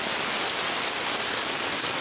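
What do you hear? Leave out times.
Water spraying steadily onto a DIY silicone-coated nylon (silnylon) tarp, a constant hiss with scattered sharp drop ticks, like rain on the fabric.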